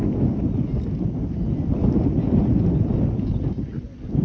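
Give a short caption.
Wind buffeting the microphone.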